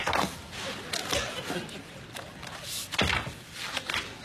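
Pages of a large book being turned and handled on a desk: a few separate papery slaps and thumps, the loudest about three seconds in.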